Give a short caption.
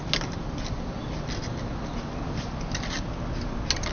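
A steady low background rumble with scattered sharp clicks and crackles.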